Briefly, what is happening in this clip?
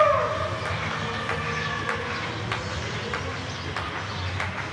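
Scattered hand-clapping from neighbours across the surrounding apartment blocks, with occasional calls or whistles.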